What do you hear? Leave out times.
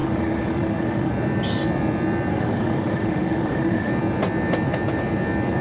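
Airliner's jet engines heard from inside the passenger cabin during the climb after takeoff: a loud, steady rushing drone with constant humming tones.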